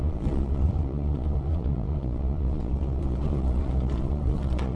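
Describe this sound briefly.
Volvo B8L double-decker bus with its Volvo D8K diesel engine running steadily under way, heard from inside as a constant low rumble of engine and road noise.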